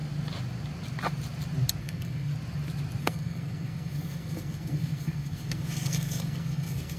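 A steady low motor drone, with a few faint clicks over it.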